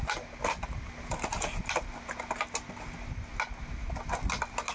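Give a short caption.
Unboxing a Funko Pop vinyl figure: the cardboard box and its clear plastic insert being handled.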